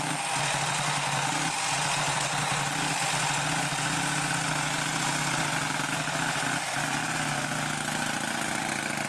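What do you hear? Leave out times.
Vincent Black Shadow's 998 cc V-twin engine idling steadily, with a slightly uneven beat.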